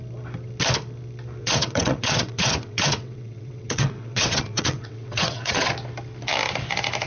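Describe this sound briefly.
Olympia SM9 portable manual typewriter being typed on.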